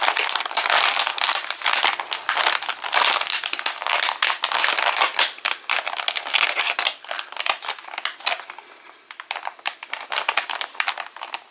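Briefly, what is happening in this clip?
Clear plastic packaging bag crinkling and rustling as it is handled while small scissors cut at its plastic tag fastener. The crinkling comes in irregular clusters with short pauses.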